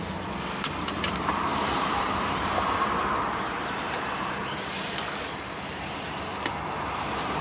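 Steady background noise inside a car cabin, with a few sharp clicks and soft rustles from cardboard phone boxes handled in gloved hands. The loudest click comes about half a second in.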